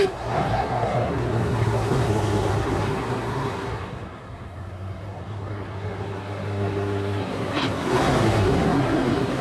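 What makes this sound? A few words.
truck horn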